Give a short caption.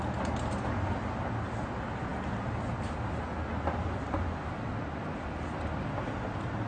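Steady street traffic noise with vehicle engines running and a low hum, plus a few faint clicks.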